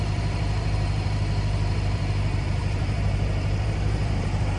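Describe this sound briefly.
Wood-Mizer portable band sawmill's engine running steadily as the sawhead travels along the log.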